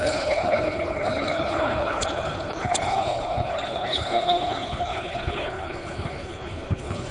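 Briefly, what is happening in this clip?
Basketball dribbled and bouncing on a hardwood gym floor, a run of short knocks all through, with indistinct voices of players in the gym.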